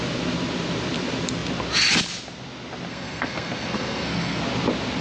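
A short, sharp hiss of compressed air about two seconds in, as a shop-air hose's quick-connect coupler is snapped onto the smoke machine, with a few light clicks of the hose and fittings being handled afterwards.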